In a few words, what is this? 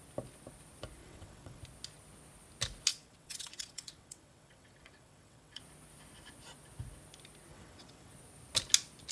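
hand tools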